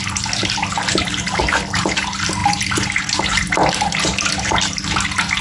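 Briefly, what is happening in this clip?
Tofu being mashed in a glass bowl.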